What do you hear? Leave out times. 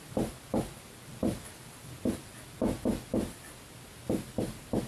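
Dry-erase marker writing on a whiteboard: a series of short, faint, irregular strokes and taps, with silence between them.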